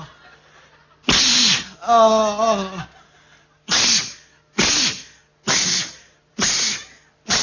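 A person sneezing again and again: one big sneeze followed by a drawn-out voiced moan, then a run of five short sneezes a little under a second apart.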